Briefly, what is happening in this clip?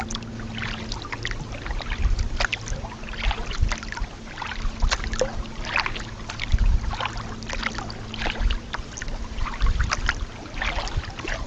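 Kayak paddling: water splashing and dripping off the paddle blades in an uneven patter.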